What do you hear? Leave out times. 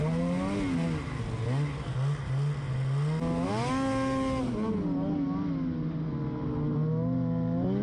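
Snowmobile engine running under the rider, its pitch rising and falling over and over as the throttle is worked.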